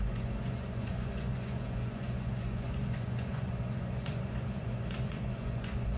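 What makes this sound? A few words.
parakeet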